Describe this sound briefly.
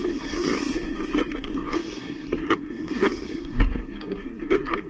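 Close-up chewing of crispy crumbed, pan-fried fish, with the crumb crunching and crackling in many short, irregular bites.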